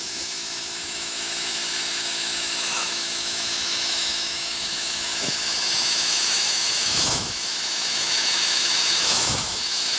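Compressed air hissing steadily from a nozzle blown into the low band servo apply passage of a Powerglide automatic transmission during an air pressure check, over the steady hum of a homemade air pump. Two low thumps come about two seconds apart near the end, the servo piston applying the band.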